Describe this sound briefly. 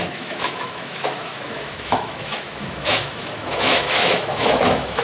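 Cardboard packaging being handled and opened by hand: scattered scrapes, taps and rustles.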